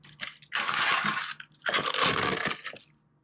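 Dry, oven-baked eggshells crackling and crunching as they are pressed down by hand in a plastic blender cup. There are two longer crunches, about half a second in and about one and a half seconds in, among scattered small cracks.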